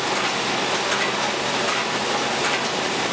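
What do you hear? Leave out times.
1930s Osbyverken side planer (a barrel-stave planer) running free under its belt drive: a loud, steady, dense mechanical rattle and hum. The heavy cutter disc is still slowly gathering speed toward operating speed.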